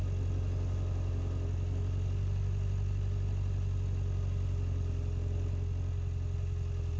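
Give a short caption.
Swamp buggy's engine running steadily under load as the machine crawls through boggy muskeg on low-pressure swamp tyres.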